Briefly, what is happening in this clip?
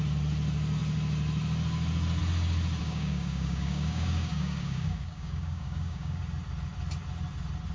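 TVR Tuscan's straight-six engine running, blipped up and down a couple of times.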